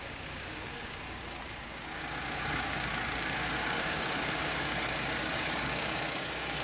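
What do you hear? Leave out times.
1999 Ford Fiesta Zetec S four-cylinder Zetec engine idling steadily.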